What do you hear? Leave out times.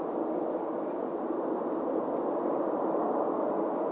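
Airbus A319 airliner's jet engines on final approach: a steady hum with a few faint held tones running through it.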